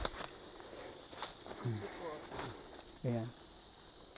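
Steady high-pitched chirring of insects in tropical forest, with a few sharp clicks and rustles of footsteps on dry leaf litter.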